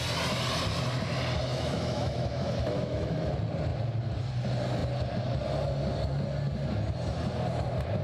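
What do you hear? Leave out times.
Twin model turbine jet engines of a large radio-controlled A-10 Warthog running in flight, a rushing jet hiss.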